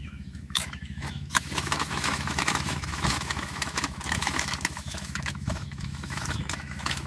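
Crunching of a ridged potato chip being bitten and chewed, then the crinkly rustle of a foil snack bag as a hand rummages inside it, a dense run of small crackles.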